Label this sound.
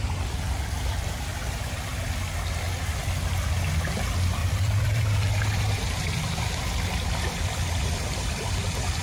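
fountain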